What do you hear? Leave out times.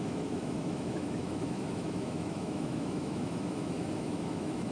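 Steady cabin noise inside a Boeing 737-800 airliner on descent: the even hum of its CFM56-7B turbofan engines and the rush of air past the fuselage.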